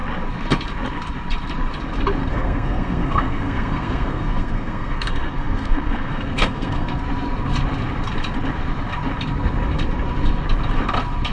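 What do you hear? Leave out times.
Boat's motor running with a steady low rumble, with scattered clicks and knocks from fish and the hooked line being handled on the deck.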